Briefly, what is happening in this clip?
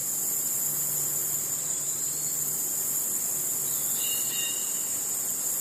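Steady, high-pitched chorus of insects in woodland, running without a break.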